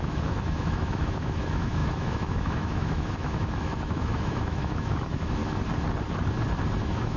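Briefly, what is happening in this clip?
A river boat's outboard motor running steadily while under way, a constant unbroken drone.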